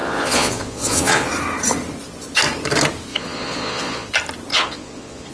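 Plastic case parts of a Yamaha Disklavier remote control being fitted together by hand: scraping and rubbing, with several sharp clicks as pieces are pressed into place.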